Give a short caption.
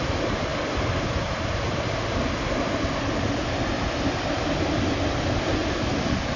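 Steady rush of heavy ocean surf breaking during a big swell, with no single wave standing out.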